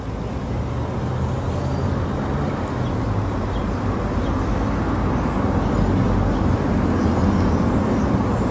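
Steady low background rumble and hiss that grows slowly louder.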